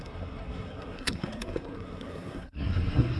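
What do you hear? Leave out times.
Wind rumbling across the microphone while riding, in several short clips cut together.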